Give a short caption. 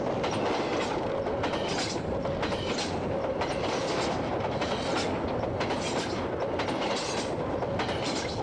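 Freight cars rolling past at very close range.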